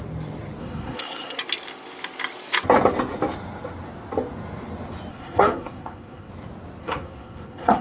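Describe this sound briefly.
Metal parts of a 1938 Craftsman scroll saw crank case clinking and knocking as the crank-and-shaft assembly is worked into its housing by hand: scattered light taps and clicks.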